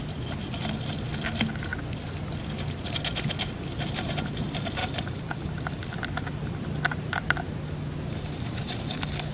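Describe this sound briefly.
Winter white dwarf hamster nibbling seeds off a sprig of spray millet: a faint, irregular run of tiny crunchy clicks over a low steady hum.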